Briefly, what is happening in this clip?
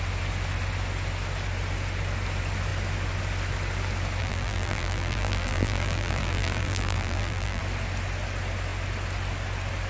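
Heavy rain falling steadily on garden crops and trees, an even hiss with a low rumble underneath.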